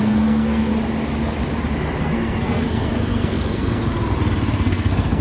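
Road traffic passing close by: a car drives past with its engine and tyres on the road, followed by a small motor scooter engine going by.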